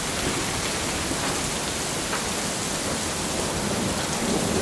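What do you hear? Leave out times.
Heavy thunderstorm rain, a steady hiss.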